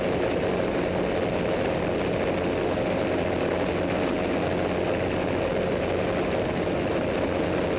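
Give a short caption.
Engine and propeller of an amphibious Cygnet ultralight trike running steadily in cruise flight.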